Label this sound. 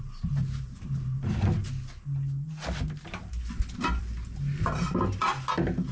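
water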